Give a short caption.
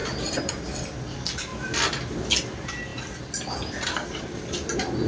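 Metal forks clicking and scraping on ceramic plates while spaghetti is eaten.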